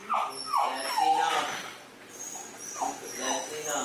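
A dog whimpering: a few short falling whines in the first second or so, then a couple more about three seconds in.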